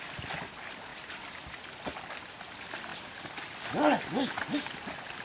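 Bullocks and a wooden plough wading through flooded paddy mud, a steady sloshing of water and squelching mud. About four seconds in, a voice gives four short rising-and-falling calls in quick succession, the loudest sounds.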